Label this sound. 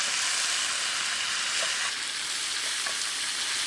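frying food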